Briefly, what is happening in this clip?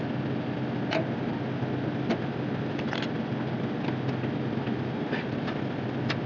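A steady low machine hum.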